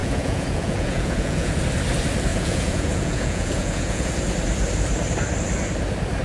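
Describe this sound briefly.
Chopped onions and ginger-garlic paste frying in hot oil in an aluminium pot: a steady sizzle while a steel slotted spoon stirs them.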